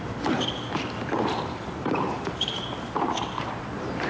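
Tennis ball struck by rackets four times in a fast serve-and-volley point, a sharp hit about every second, with fainter ball bounces between and a couple of short shoe squeaks on the hard court.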